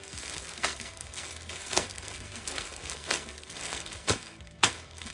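Clear plastic packaging bags crinkling as they are handled, with a run of sharp crackles about a second apart, the loudest near the end.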